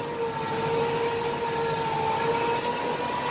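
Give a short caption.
Tractor engine running steadily under load while towing a disc harrow through the field, heard close from the driver's seat, with a steady whine over the engine noise.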